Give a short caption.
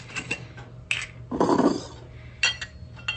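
Glass wine bottle being handled: scattered clicks and clinks.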